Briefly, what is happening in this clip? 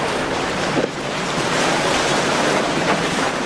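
A Midnight Express center-console boat with triple Mercury outboards running at speed through chop, its engines mixed with the steady rush of spray and surf. Wind buffets the microphone.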